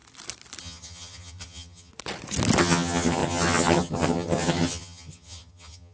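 Clear plastic bag crinkling as a hand rummages through it. The crackle is loudest and densest from about two to four and a half seconds in.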